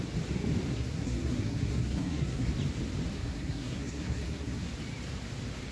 Sound effects > Natural elements and explosions
THUN-Samsung Galaxy Smartphone, CU Passing Thunder Nicholas Judy TDC
Passing thunder. Heavy rain and birdsong in background.
thunder, Phone-recording, rain, passing